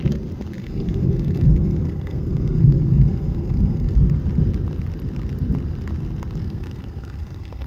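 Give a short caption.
An uneven low rumble.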